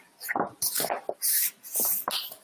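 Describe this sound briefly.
Paper handling: a textbook's pages being turned and leafed through, heard as a series of short, irregular rustles and taps.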